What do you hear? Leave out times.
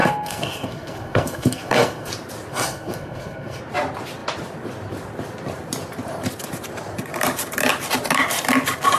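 Masking tape being pulled off the roll and cut into strips to mask a motorcycle wheel rim for paint.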